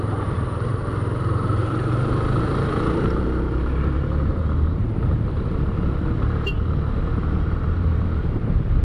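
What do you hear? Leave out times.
Motorcycle engine running as the bike rides along at low city speed.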